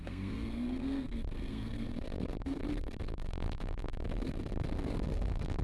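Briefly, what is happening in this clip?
KTM 390 Adventure's single-cylinder engine accelerating hard through the gears.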